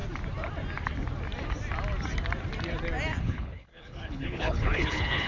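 Sideline sound of a soccer match: scattered shouts and calls from players and onlookers over low wind rumble on the microphone. Just before four seconds in, the sound drops out briefly, then comes back with more voices and a cluster of high, steady tones near the end.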